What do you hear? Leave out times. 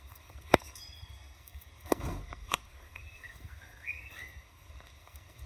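A macaque biting and chewing a fresh fruit rind: scattered sharp crunches and snaps.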